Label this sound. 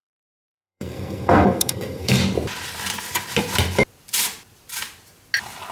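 pour-over coffee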